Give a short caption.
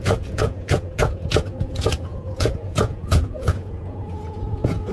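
Kitchen knife chopping vegetables on a wooden cutting board: irregular sharp knocks of the blade on the board.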